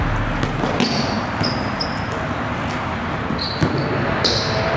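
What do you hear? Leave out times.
Basketball bouncing on a concrete court, irregular single thuds.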